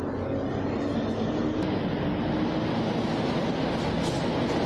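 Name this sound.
bus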